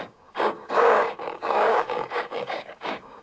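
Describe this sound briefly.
Growls and roars made for a fictional monster, in three loud bursts.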